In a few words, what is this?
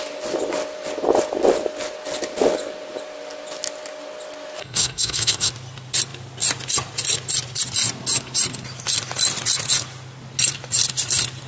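ratchet wrench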